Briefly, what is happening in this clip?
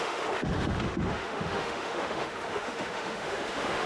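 Shallow creek water rushing over rocks, a steady hiss, with a few dull low thumps.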